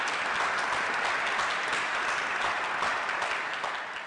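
Audience applauding: many people clapping at once, the clapping starting to die away near the end.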